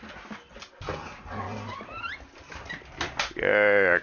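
Dogs moving about on the floor, with a short rising whine from one of them about halfway through and a few sharp knocks after it. A man's voice calls near the end.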